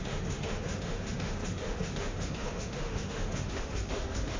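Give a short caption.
Continuous mechanical clatter and rumble of running metalworking machinery: a dense, rapid rattling over a low hum, at a steady level.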